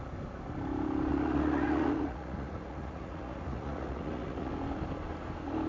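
Small motorcycle engine running under way, with wind and road rumble; it revs up and runs louder about half a second in, then eases back to a steady cruise.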